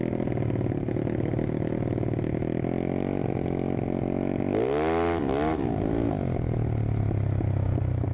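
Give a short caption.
Tuned 200cc single-cylinder engine of a Yamaha Mio automatic drag scooter running as the bike rolls along.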